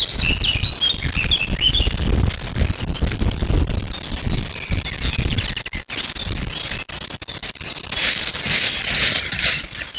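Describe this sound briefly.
Roe buck's footsteps rustling in dry leaf litter.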